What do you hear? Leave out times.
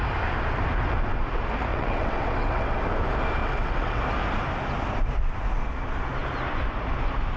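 Jet airliner engines running, a loud steady rush with a deep rumble and a faint high whine held on a steady pitch.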